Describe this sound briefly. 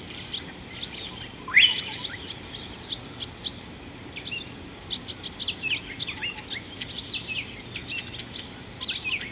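Wild birds chirping and calling, with many short high notes throughout.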